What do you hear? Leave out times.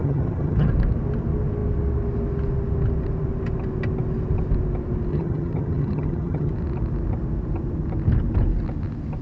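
Road and engine noise of a moving car heard from inside the cabin.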